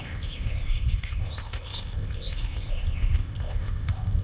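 Outdoor background: a choppy low rumble on the microphone, with faint bird chirps here and there.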